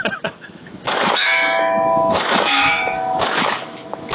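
Four shots from a Staccato C2 2011 pistol, about a second apart. Each shot is followed by a steel target ringing for a second or more, so each shot is a hit on steel.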